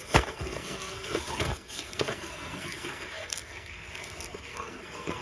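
Radio-controlled rock crawler working over rocks: scattered knocks and clicks of its tyres and chassis on stone, the sharpest about half a second in.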